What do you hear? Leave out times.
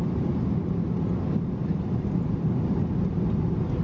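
Steady low cabin noise of an Airbus A330-300 airliner in cruise, the constant rush of airflow and engines heard from an economy seat.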